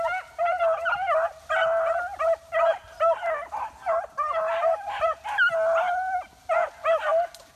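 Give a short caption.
A pack of beagles baying while running a rabbit, many voices overlapping.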